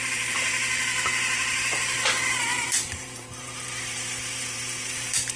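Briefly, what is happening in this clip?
Tiny drive motor of a Sony WM-10 cassette Walkman whirring.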